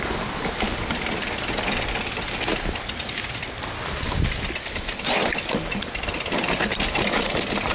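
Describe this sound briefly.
Scott Spark RC mountain bike ridden over a rough trail: steady tyre and rolling noise with scattered knocks and rattles.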